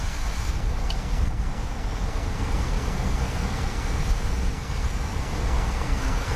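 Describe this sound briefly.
Road noise inside a taxi's cabin on a wet motorway: a steady low rumble of tyres and engine.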